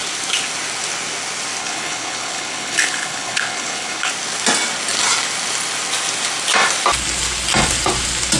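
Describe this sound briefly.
Eggs being cracked open one after another, sharp taps at irregular intervals.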